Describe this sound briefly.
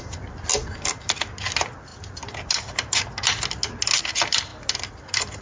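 Irregular light metallic clicks and clinks as the fuel injector clamp on a VW 1.9 TDI pump-nozzle engine is wiggled out of its groove by hand, metal knocking lightly on metal.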